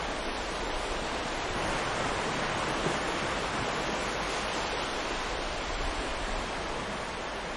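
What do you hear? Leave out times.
Ocean surf breaking and washing on a beach: a steady rushing hiss that swells and eases gently a few times.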